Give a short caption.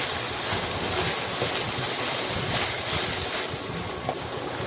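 Oil sizzling steadily in a stainless steel pan as diced onion, tomato and salted black beans sauté, with a wooden spoon scraping and tapping as they are stirred.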